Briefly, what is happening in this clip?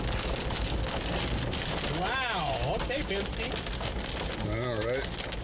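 Heavy rain pelting a moving car's windshield and body, heard from inside the cabin as a loud, steady rush.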